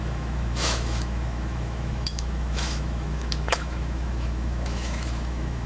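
Knife and fork cutting into a soft whipped-cream-covered pudding: two short scraping swishes and two sharp clicks of metal on the plate, over a steady low hum.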